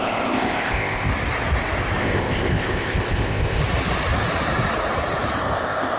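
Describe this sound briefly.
Small waves breaking and washing up a sandy beach.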